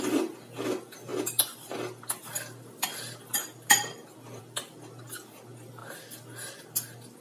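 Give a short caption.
Metal spoon and fork clinking and scraping against a ceramic bowl, in irregular short clicks.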